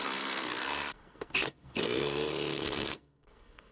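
Cordless impact driver tightening a seat's mounting bolt, in two runs of about a second each with a couple of short clicks between.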